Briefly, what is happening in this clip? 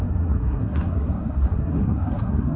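Parsenn funicular car travelling uphill: a steady, loud low rumble of the car running on its track, with faint clicks here and there.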